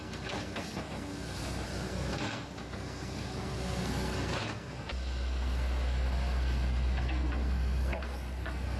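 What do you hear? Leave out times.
Hitachi Zaxis 110MF hydraulic excavator's diesel engine running under load while it digs mud out of a ditch, with clanks and knocks from the boom and bucket.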